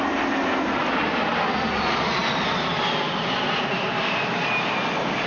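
A-10 Thunderbolt II's twin TF34 turbofan engines running overhead, a steady jet roar with a high whine that falls in pitch from about two seconds in as the jet passes.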